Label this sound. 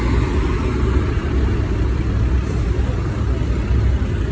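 road traffic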